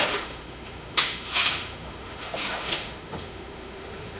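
Scattered short rustles and clicks of hand tools and small parts being handled. The loudest sharp click comes about a second in.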